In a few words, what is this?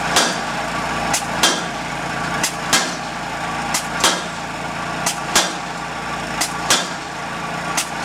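piling hammer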